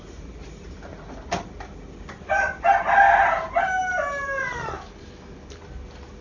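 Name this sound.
rooster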